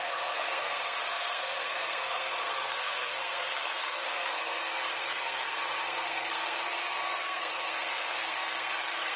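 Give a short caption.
International Harvester farm stock diesel tractor at full throttle under heavy load, pulling a weight-transfer sled. The engine noise is loud and steady, with a thin high whistle held over it.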